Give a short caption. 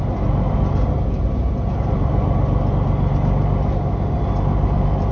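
Cabin sound of a 2005 MAN NL263 Lion's City city bus under way: its MAN D2866LUH27 straight-six diesel and Voith Diwa automatic drivetrain running steadily under a low drone with road rumble. Occasional light rattles and clicks come from the interior.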